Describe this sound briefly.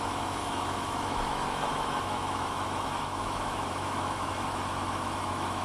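Vertical milling machine running steadily.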